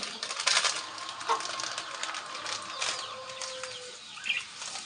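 Chickens clucking and calling, with a long drawn-out call in the middle. A plastic seasoning sachet crinkles as it is torn open near the start.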